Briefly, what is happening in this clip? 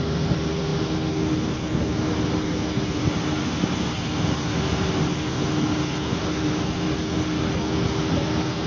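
A vehicle's engine running steadily at an even pitch while driving over a gravel road, with tyre and road noise from the loose surface throughout.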